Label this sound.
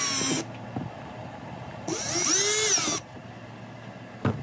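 drill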